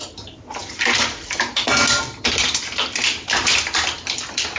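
Kitchen tongs working through spaghetti and mussels in a metal sauté pan: irregular clinks and scrapes of metal and shells, with the sharpest clink about two seconds in.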